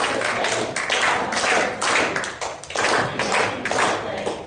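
A congregation clapping: loud, sustained applause of many hands, easing briefly a few times before picking up again.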